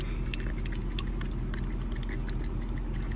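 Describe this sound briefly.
A dog licking a small cup of a dairy treat: a run of quick, faint wet licks and smacks over a steady low hum from the car.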